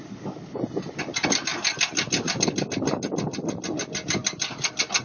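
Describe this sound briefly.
Kobelco hydraulic excavator's diesel engine running as the bucket digs into broken rock.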